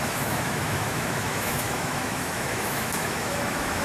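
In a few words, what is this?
ambient noise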